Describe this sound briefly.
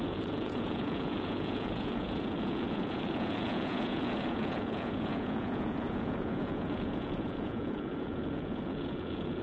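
Motorcycle on the move, engine running with steady road and wind noise picked up by a camera mounted on the bike.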